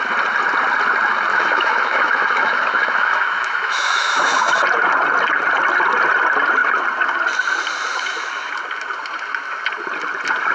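Underwater recording of scuba divers' exhaled bubbles gurgling and rushing continuously, with two short hisses of the regulator about three and a half and seven and a half seconds in.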